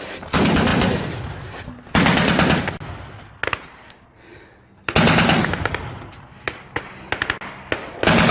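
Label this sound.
machine gun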